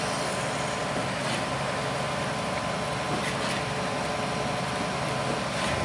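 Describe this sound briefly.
Diesel engine of an Iveco Trakker truck-mounted concrete boom pump running steadily under load while pumping concrete.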